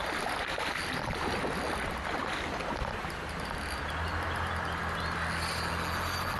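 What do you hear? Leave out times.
Small river running over a stony bed.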